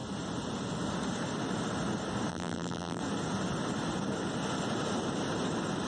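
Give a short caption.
Surf breaking on the shore close by: a loud, steady rushing noise of waves.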